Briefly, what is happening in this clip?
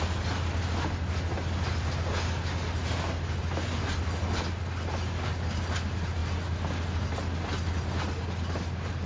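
Freight wagons of a long train rolling past close by, a steady rumble and rattle of wheels on the rails over a constant low drone.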